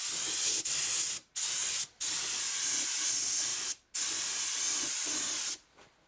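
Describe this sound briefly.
Compressed-air gravity-feed paint spray gun spraying paint: a loud, steady hiss that stops and restarts many times with short gaps as the trigger is released and pulled again.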